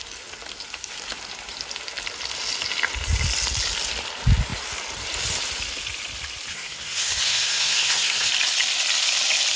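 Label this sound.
frying fish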